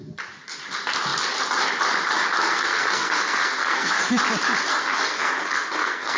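Audience applauding, starting about half a second in and keeping up a steady clapping to the end, with a few faint voices among it.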